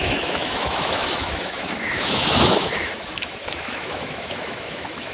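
Wind buffeting the microphone in uneven low gusts over a steady hiss of open water, with a brief higher rush a little over two seconds in.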